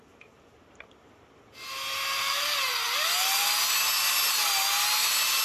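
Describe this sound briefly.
Electric drill spinning a paddle mixer in a bucket of epoxy resin.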